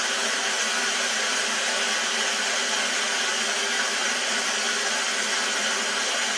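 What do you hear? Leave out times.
A steady, loud rushing hiss with a faint hum beneath, played through a TV speaker.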